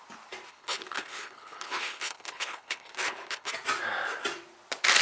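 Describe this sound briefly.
Handling noise from a length of steel roof ridge cap: scattered light taps, scrapes and rustles as it is held and turned.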